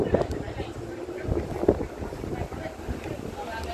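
Distant, indistinct voices of people talking and arguing in the street, with wind buffeting the microphone.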